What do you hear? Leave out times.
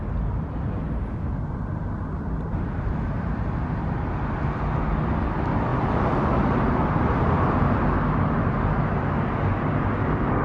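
Road traffic, vehicles passing one after another.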